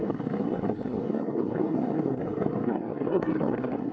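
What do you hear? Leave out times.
Wind buffeting the microphone on a ferry's open deck: a steady, heavy rushing over the ship's low rumble and the sea.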